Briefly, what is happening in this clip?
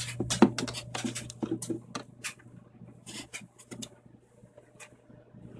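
Front-load washing machine working a load of bedding.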